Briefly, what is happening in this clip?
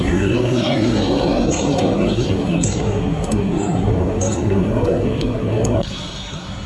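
Wild birds chirping in short, high calls over outdoor background noise.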